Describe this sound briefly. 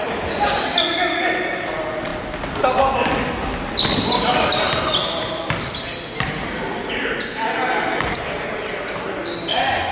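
A basketball bouncing on a hardwood gym floor, with indistinct players' voices echoing in a large hall.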